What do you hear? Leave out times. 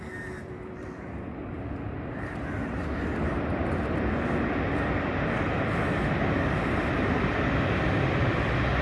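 Jet aircraft engines passing overhead.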